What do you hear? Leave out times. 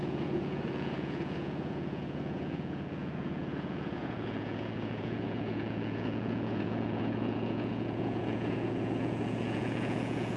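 Tracked CV90 infantry fighting vehicle's diesel engine and tracks running steadily as it drives off.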